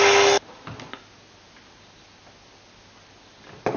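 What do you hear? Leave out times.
Small metal lathe running with a steady, high motor whine while a tool turns a small brass part.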